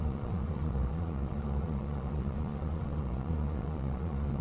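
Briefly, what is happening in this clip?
Interior running noise of an E2 series Shinkansen car in motion.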